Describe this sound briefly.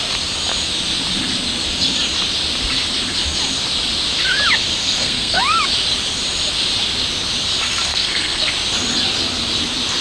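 A few short, high mews from newborn kittens, each rising and falling in pitch.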